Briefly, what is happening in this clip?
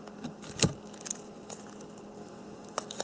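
Mouth sounds of someone eating a hard grape candy: a few small, sharp clicks of the candy against the teeth.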